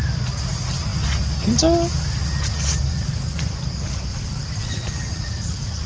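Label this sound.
animal call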